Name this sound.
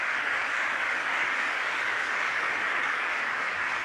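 applause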